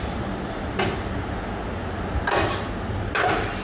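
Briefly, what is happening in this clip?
FOSS grain analyser working through a guar seed sample in ten sub-samples.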